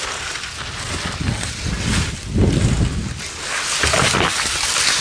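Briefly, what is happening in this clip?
Dead branches being dragged off a dirt track, scraping and crackling, with footsteps in dry grass.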